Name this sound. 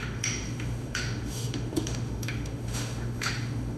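kitchen utensils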